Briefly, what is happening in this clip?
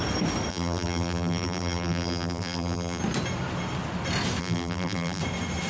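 Hong Kong double-decker tram running, heard from inside the car: a continuous rumble of the wheels on the rails with scattered knocks and rattles.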